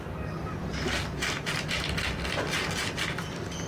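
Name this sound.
handling noise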